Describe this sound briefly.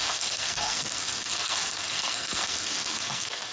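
Spinach and chopped red onion sizzling in a hot frying pan, stirred with a silicone spatula.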